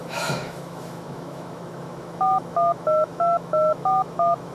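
Touch-tone keypad of a mobile phone dialing a number: eight quick two-note beeps in a steady run over the last two and a half seconds, after a short rustle about half a second in.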